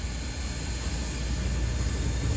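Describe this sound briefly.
Train hauled by steam locomotive 4501 running with a steady low rumble.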